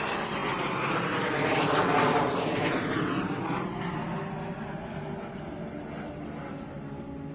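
Jet noise of Avro Vulcan XH558's four Rolls-Royce Olympus turbojets as the bomber flies past, swelling to its loudest about two seconds in and then fading slowly as it banks away.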